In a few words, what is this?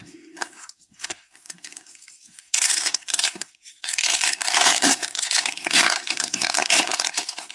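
card pack wrapper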